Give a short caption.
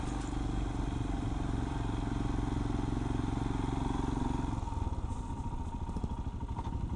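Motorcycle engine running at low speed, heard from the rider's seat over a steady rush of road and wind noise.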